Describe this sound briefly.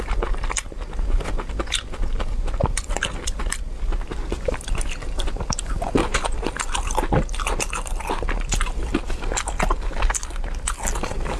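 Close-miked eating sounds: a person chewing and biting through glazed baby octopus, with many small, sharp, irregular mouth clicks throughout.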